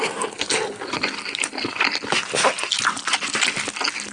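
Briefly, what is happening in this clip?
Close-miked eating of spicy cup ramen.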